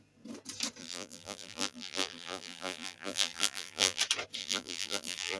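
Scissors snipping through brown paper pattern paper: a quick run of short cutting snips, several a second, starting about half a second in.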